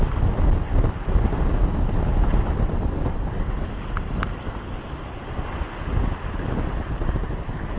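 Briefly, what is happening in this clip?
Wind buffeting the microphone in irregular gusts aboard a Moody 42 sailing yacht running goose-winged under sail, with the rush of sea water along the hull beneath it.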